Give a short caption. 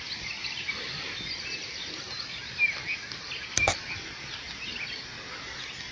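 Outdoor ambience of many small birds chirping and singing in woodland, faint and scattered throughout.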